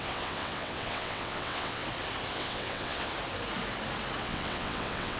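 Steady wash of choppy canal water and wind.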